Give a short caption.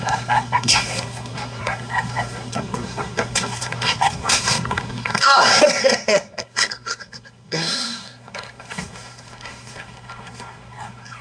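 Chihuahua puppies whimpering and yipping in many short, high, rising-and-falling cries.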